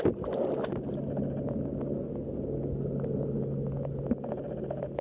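Muffled low rush of water picked up by a camera held underwater, with a steady low hum and faint scattered clicks. The higher hiss drops away about half a second in.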